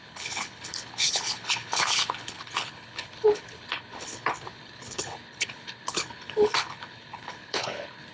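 Irregular clicks, clinks and knocks of small hard items being handled and packed into a cardboard box, with brief rustles of packaging; a couple of taps ring briefly, and the loudest two knocks come near the end.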